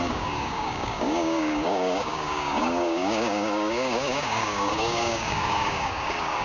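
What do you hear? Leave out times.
Dirt bike engine running hard, its pitch rising and falling over and over as the throttle is opened and closed.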